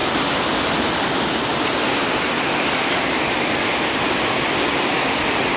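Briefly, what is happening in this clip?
Floodwater rushing down a street, a steady, even rush of water.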